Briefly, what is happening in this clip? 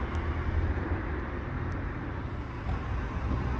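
Road traffic on a nearby street.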